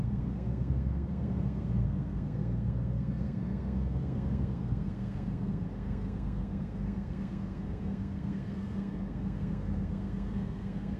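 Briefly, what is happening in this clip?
MAN Lion's City city bus driving, heard from inside the passenger cabin: a steady engine and road hum with a constant low drone.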